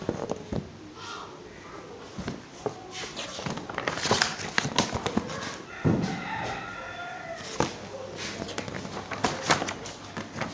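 Paper rustling and clicking as a booklet's pages are handled and turned, with a rooster crowing once for about a second and a half, some five and a half seconds in.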